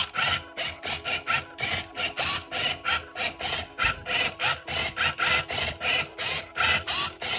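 Moyu cube robot's motorised grippers turning the layers of a 3x3 speed cube in quick succession, about three or four turns a second, each turn a short motor whirr ending in the click of the plastic cube layer snapping round.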